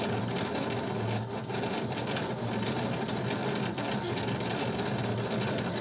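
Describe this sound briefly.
CNC CO2 laser engraver running as it marks a black oxide steel socket: a steady, loud mechanical buzz and hiss from the machine.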